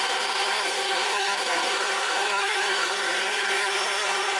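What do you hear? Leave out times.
A Makita cordless drill drives screws into a small wooden block: a few short bursts.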